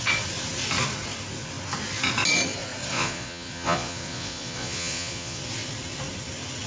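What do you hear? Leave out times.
Chicken pieces sizzling in oil and green curry paste in a frying pan, stirred with a wooden spatula. Several knocks and scrapes of the spatula against the pan fall over the steady sizzle.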